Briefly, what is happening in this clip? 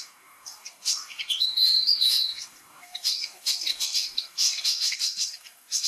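Malaysian pied fantail nestlings giving shrill begging chirps as the parent feeds them at the nest. The chirps come in loud bouts of quick downward-sweeping notes, separated by short pauses.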